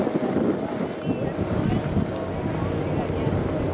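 Skis sliding over packed snow while skiing downhill, with wind rushing on the microphone.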